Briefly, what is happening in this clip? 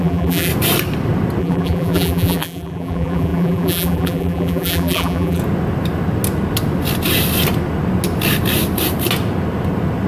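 A julienne peeler shredding a carrot into thin strips on a cutting board: irregular runs of short scraping strokes, with a steady low hum underneath.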